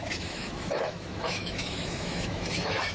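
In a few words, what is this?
spray can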